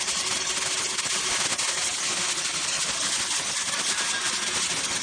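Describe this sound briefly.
Metabo KFM 16-15 F bevelling tool milling a bevel along a steel plate edge: a steady, loud, high-pitched cutting noise of the milling head biting the metal, over a faint whine from the electric motor.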